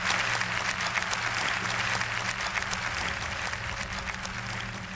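Large audience applauding the end of a lecture: dense, continuous clapping that gradually fades over the last couple of seconds.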